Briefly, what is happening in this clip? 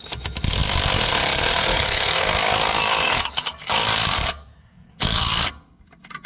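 Hand tools clicking and clinking on metal as the variable-speed pulley's cylinder is threaded in on a combine.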